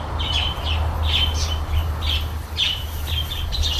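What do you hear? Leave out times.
Small birds chirping in short, repeated calls throughout, over a steady low hum.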